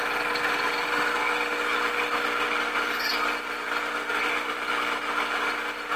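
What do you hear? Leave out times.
Bridgeport milling machine spindle turning a boring head through a rough cut in a hydraulic cylinder's rod eye: a faint, steady hum with a few steady tones.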